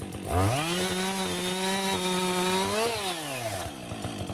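Husqvarna 562 two-stroke chainsaw revving from idle to full throttle about half a second in and cutting through a log at a steady high pitch. It drops back to idle near the end once the cut is through.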